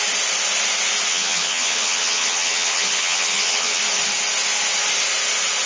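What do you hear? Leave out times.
Router on a CNC Mogul machine running at full speed, its bit cutting into cedar fence board at a feed of 100 inches per minute: a loud, steady whine and hiss that does not change.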